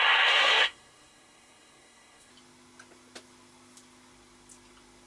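A burst of FM radio hiss from a Eurosonic ES200 CB handheld's speaker, cutting off sharply about half a second in. After that there is a faint steady hum and a few faint ticks.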